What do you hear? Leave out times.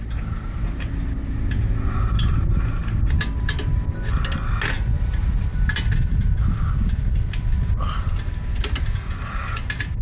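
Hand tools working loose the rear axle nut of an adult tricycle: scattered metal clicks and knocks of a wrench on the nut and frame, over a steady low rumble.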